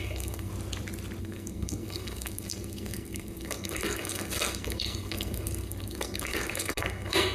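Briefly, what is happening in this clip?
Hands kneading and stretching a large batch of wet, glossy slime in a glass bowl: sticky squelching.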